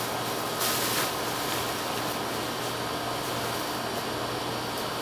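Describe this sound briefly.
Steady mechanical whirring hum with a faint hiss.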